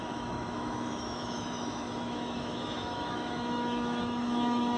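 ICE 3 (class 403) high-speed electric train pulling away, its traction converters giving steady humming tones over the rolling noise. About three seconds in, further tones join at different pitches and the sound grows louder as the train gathers speed.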